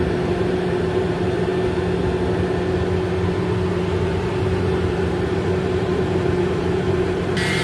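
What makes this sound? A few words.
grooming dryer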